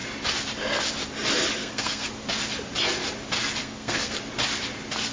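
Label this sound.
breathing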